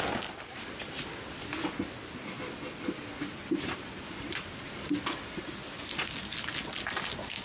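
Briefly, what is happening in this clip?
Scattered taps and rustles over a steady high-pitched whine.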